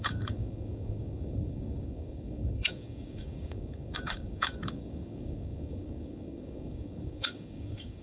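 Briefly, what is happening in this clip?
Suppressed .22 LR bolt-action rifle, a Ruger Precision Rimfire with an AB Suppressors AH6-Littlebird can, shooting subsonic standard-velocity rounds.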